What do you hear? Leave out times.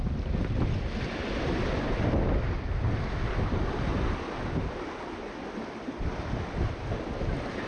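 Wind buffeting the microphone in gusts over the wash of waves on the shore.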